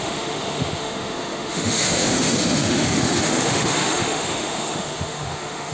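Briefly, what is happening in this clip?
Sea surf washing in at a river mouth.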